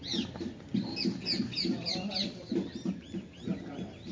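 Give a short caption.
Plastic courier mailer bag being torn open and crinkled by hand.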